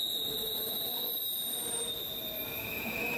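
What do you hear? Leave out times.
Auto rack freight cars rolling past at close range, with steady noise of steel wheels on the rails and many short, high-pitched wheel squeals coming and going.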